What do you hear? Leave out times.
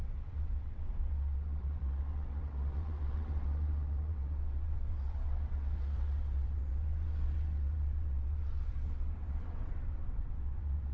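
City traffic heard from a car driving along an urban avenue: a steady low road rumble, with other vehicles passing several times.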